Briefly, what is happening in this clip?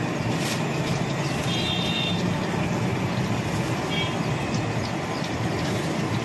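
Sabudana vadas deep-frying in a large iron kadhai of bubbling oil: a steady, dense sizzle with a low hum underneath.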